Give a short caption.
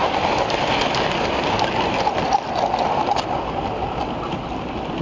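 Model train rolling along the track past the camera, its wheels rumbling and clicking over the rails.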